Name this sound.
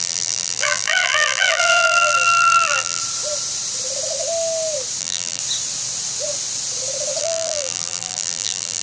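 rooster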